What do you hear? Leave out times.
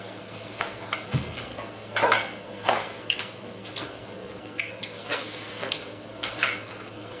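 Eating by hand from a stainless steel plate: scattered light clicks and scrapes as fingers mix and gather rice against the metal, along with mouth sounds of eating, over a steady low hum.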